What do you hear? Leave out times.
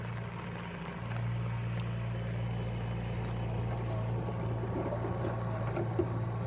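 JCB 3DX backhoe loader's 49 hp diesel engine running with a steady hum, growing gradually louder as the machine comes closer.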